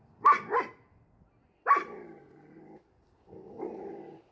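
A young German Shepherd barking: two quick sharp barks, a third longer bark about two seconds in, then a lower, drawn-out growl near the end.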